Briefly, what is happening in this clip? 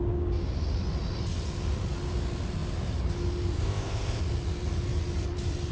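Gravity-feed spray gun on compressed air hissing in repeated bursts as the trigger is pulled and released, laying paint onto a fibreglass body. A steady hum and low rumble run underneath.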